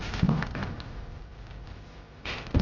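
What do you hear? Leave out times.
A dozen or so soft thumps and taps, scattered and uneven, from a kitten moving about on foam floor mats and play toys.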